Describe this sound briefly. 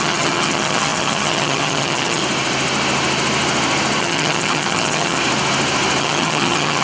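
Helicopter in steady flight, heard from inside the cabin: constant engine and rotor noise with a steady low hum, unchanging throughout.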